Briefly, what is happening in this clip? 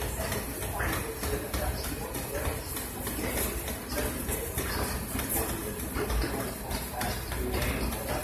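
Indistinct voices talking in the background throughout.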